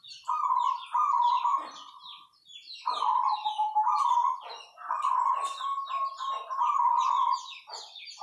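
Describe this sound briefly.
Zebra doves (perkutut) singing.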